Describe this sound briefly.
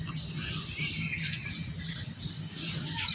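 Outdoor garden ambience.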